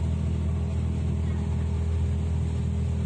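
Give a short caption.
Ferry boat's diesel engine running steadily at cruising speed, a constant low drone, over the rush of churning wake water.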